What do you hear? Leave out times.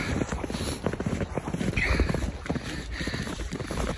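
Footsteps in fresh snow.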